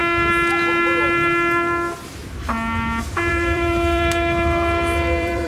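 Solo trumpet playing slow, held notes: a long note ending about one and a half seconds in, then a short lower note followed by another long, steady higher note held for over two seconds.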